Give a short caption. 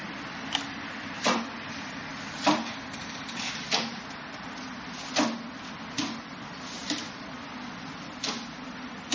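Forearms and hands striking the wooden arms and trunk of a Wing Chun wooden dummy.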